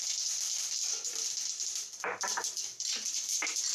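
Mustard seeds sizzling and crackling in hot oil, many quick pops, as they are tempered for upma. From about two seconds in, a few louder knocks sound over the crackle.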